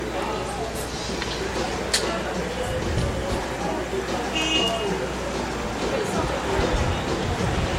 Santiago de Cuba, street at night
10 December, 22:00